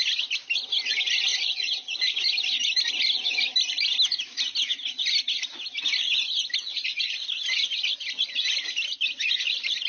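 A brood of silkie chicks peeping all at once: a constant chorus of many short, high, overlapping peeps.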